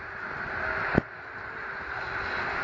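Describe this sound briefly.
Steady hiss of outdoor ambience in falling snow, broken by about six sharp clicks and knocks from a phone being handled and repositioned.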